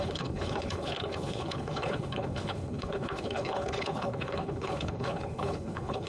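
Light, irregular clicks and ticks of hands threading screws into the reflector mount on the satellite dish's carbon-fibre boom, starting each a few threads in without tightening.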